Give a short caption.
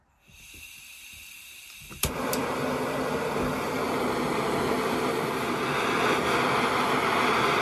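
Handheld butane blowtorch heating a steel washer.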